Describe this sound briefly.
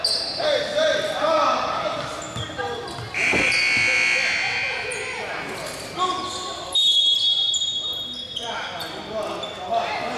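A basketball game in a gym: players' and spectators' voices echoing in the hall, with a basketball bouncing on the hardwood floor.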